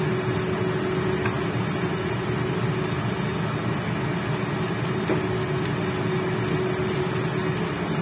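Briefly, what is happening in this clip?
Induction hob running with a steady electrical hum and fan noise.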